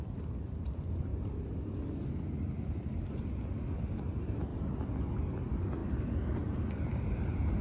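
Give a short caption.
Street traffic.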